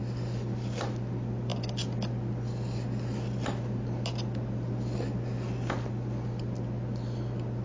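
Marking knife drawn along the steel blade of a square, scoring a line into a hardwood board with light scratching strokes. Three sharp clicks of metal on metal stand out, about two to three seconds apart, over a steady low hum.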